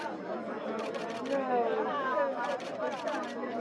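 Overlapping voices chattering in the background, broken by bursts of rapid camera shutter clicks, a cluster about a second in and another near three seconds.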